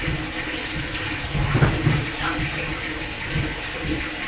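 Water running steadily from a tap, with a few light knocks and handling sounds.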